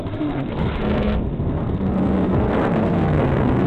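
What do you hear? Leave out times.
FPV quadcopter's motors and propellers heard over its onboard microphone, mixed with heavy wind rush. The motor whine changes pitch with the throttle.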